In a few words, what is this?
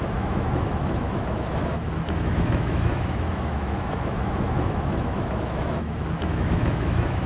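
vehicle noise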